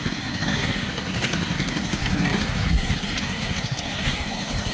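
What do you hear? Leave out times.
Motorcycle engine running on a rough off-road track.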